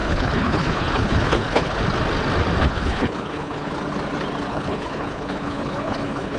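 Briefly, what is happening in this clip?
Diesel multiple unit running along the line, heard from an open window.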